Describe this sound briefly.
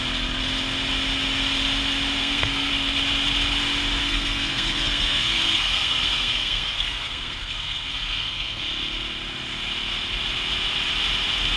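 Single-cylinder dual-sport motorcycle engine running at road speed, with steady rushing noise.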